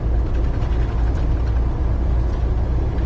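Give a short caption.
Steady low rumble of a car driving at freeway speed, engine and tyre noise heard from inside the cabin.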